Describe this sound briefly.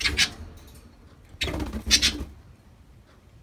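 Cockatiel giving a few short chirps.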